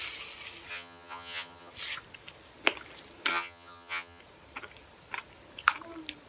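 Pop Rocks candy pouring out of its packet with a brief rustling hiss, then faint scattered crackles and clicks of the candy popping and being chewed in the mouth.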